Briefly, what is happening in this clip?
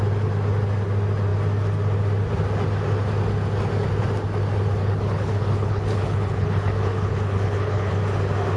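Steady rumble of a car driving at road speed, heard from inside the cabin: engine, tyres and wind noise, with a strong low hum.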